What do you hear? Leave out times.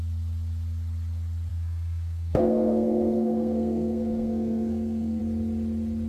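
Large bronze Korean Buddhist temple bell (beomjong) humming low from the previous stroke.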